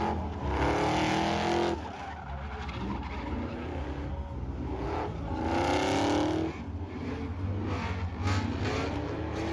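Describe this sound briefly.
Ford F-150 pickup doing donuts: the engine revs hard in three rising surges while the rear tyres spin and squeal continuously on the asphalt.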